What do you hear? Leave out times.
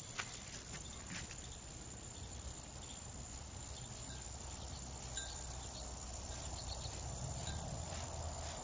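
Insects trilling in a steady, unbroken, high-pitched chorus.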